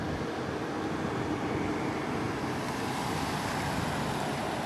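Steady outdoor background noise: a low rumble and hiss with a faint steady hum running through it.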